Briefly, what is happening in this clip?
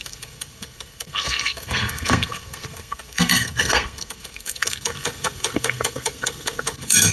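Kitchen handling sounds: a scattered series of clinks and knocks of metal utensils against pots and dishes, some sharp and briefly ringing.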